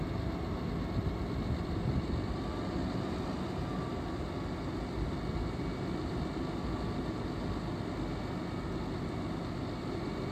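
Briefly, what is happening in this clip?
2004 GMC T7500 dump truck's engine running steadily while its hydraulic hoist raises and lowers the dump bed.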